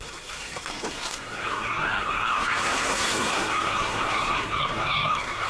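A flock of birds calling over and over, many short honking calls at once, over a steady rushing background. There is a swell of noise about three seconds in.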